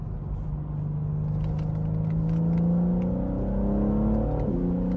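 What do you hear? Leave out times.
BMW M3 Competition's twin-turbo inline-six, heard from inside the cabin, pulling with a slowly rising engine note.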